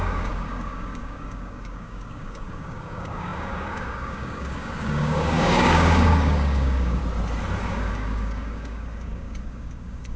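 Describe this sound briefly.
A car's turn-signal indicator ticking steadily inside the cabin of a car waiting at a light, while other vehicles pass close by in several swells of tyre and engine noise.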